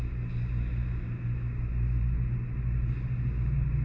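A steady low hum that holds evenly.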